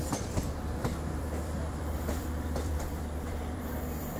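Express passenger train coach running at speed, heard from inside at the open door or window: a steady low rumble of wheels on rail with irregular sharp clicks as the wheels cross rail joints, several in the first three seconds.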